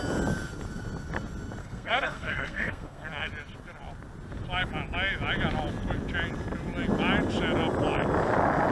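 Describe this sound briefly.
Electric E-flite P-51 Mustang ASX radio-control plane flying past, its motor and propeller a faint whine that glides slowly up and down in pitch, heard under wind on the microphone.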